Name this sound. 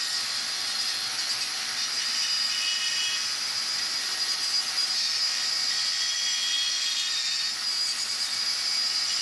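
rotary tool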